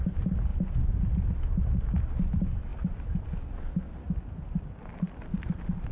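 Trek Roscoe 6 hardtail mountain bike riding over rough trail: a run of irregular low thumps and knocks as it bumps along, easing for a moment near the end before picking up again.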